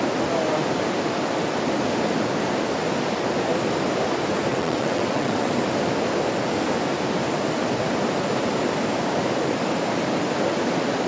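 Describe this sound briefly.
Stream water flowing in a steady, unbroken rush, with no change in level.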